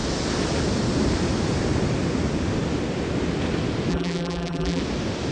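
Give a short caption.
Ocean surf breaking on a sandy beach: a continuous wash of waves, swelling louder as breakers crash.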